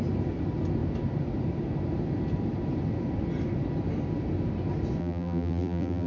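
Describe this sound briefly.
Steady cabin noise inside an airliner in cruise flight: the low, even sound of the engines and the airflow over the fuselage, unchanging throughout.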